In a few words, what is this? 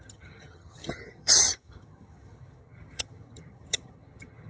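bottle rocket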